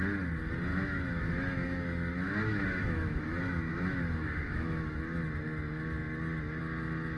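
Ski-Doo Summit 850's two-stroke twin engine revving up and down repeatedly as the sled works through deep snow. A sharp knock right at the start.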